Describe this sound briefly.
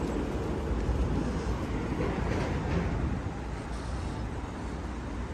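Steady low rumble of a large vehicle, slowly fading.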